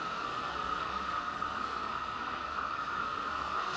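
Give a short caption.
Steady outdoor noise on an open-air station platform: an even hiss with a strong mid-pitched band, and a couple of faint ticks.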